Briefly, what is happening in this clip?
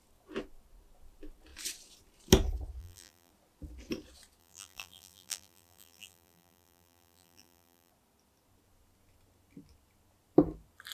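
An old rubber gasket being pried and peeled out of the groove of a cast metal lamp ring by nitrile-gloved hands, giving irregular crackling, squeaking and rubbing, with sharp clicks of a screwdriver against the metal.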